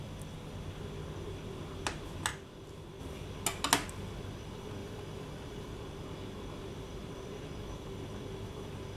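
A few light sharp clicks about one and a half to three and a half seconds in, from a tissue blade cutting down through polymer clay sheets onto the hard work surface as the edges are trimmed flush, over a faint steady room hum.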